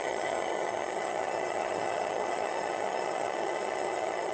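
Radio-controlled Wedico Cat 966 wheel loader model running steadily while raising its loaded bucket: an even mechanical hum with faint, thin high whines above it.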